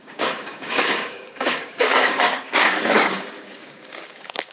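Hollow plastic ball-pit balls clattering and rolling on a wooden floor as a dog moves among them, in several bursts over about three seconds, with a single sharp click near the end.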